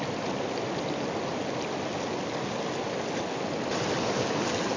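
Shallow stream flowing over rocks, a steady rushing, with a few faint crinkles of a plastic bag being handled.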